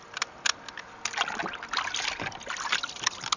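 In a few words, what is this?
water splashing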